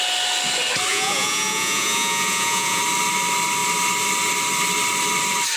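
Suction motor of a Bolde Smart Hoover Aquaman wet-dry floor cleaner running at low speed with a steady whine. About half a second in, the whine rises a little in pitch and holds, with more air noise under it, as the suction inlet is blocked. Near the end it drops back.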